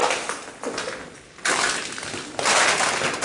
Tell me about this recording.
In a completely forgotten tunnel in an underground mine, walking in a very thick layer of calcite. Walking there is breaking calcite and this makes harsh noises.